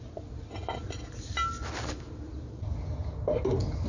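A few light metallic clinks and knocks, one ringing briefly, as the grease cap is worked off a semi-trailer wheel hub.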